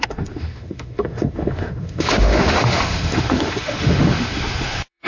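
Scattered small clicks and knocks from a fishing reel and rig being handled as the weighted rig is dropped, over a hiss of wind and water on a jet ski, with a heavier thump about two seconds in. Near the end, after a brief cut, a steady motor hum starts.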